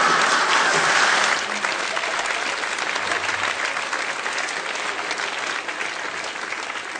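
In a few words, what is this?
applause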